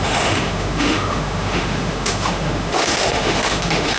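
Crunching as a person chews a baked potato-fries snack, in uneven bursts of crisp, crackly bites that come thickest a little past the middle.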